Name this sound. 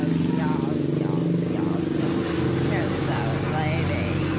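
vehicle engine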